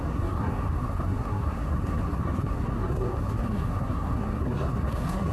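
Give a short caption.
Steady low room hum with a faint steady whine, and a few scattered light clicks and knocks of handling.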